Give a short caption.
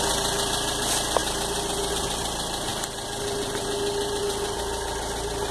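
A 1965 Volvo Amazon's four-cylinder engine idling steadily, heard first over the open engine bay and later nearer the exhaust, where a low rumble comes up.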